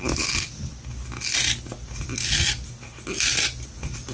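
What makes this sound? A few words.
trading card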